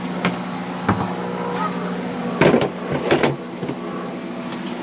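A plastic tub being set down and shifted on a plywood shelf: a couple of light knocks, then a cluster of louder knocks about two and a half seconds in, over a steady low hum.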